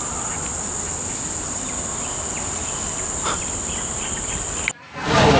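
Steady high-pitched drone of forest insects over faint outdoor background. It cuts off suddenly about five seconds in, giving way to indoor chatter.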